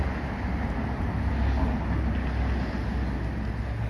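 Steady low rumble of city street traffic with a general outdoor hum.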